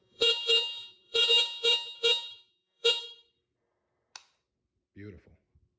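Small electric horn on a Honda XR650R dual-sport conversion giving about six short, quick beeps in the first three seconds, followed by a single click. The horn sounding is the sign the new wiring works as intended: with the blinkers not yet grounded, only the horn should get power.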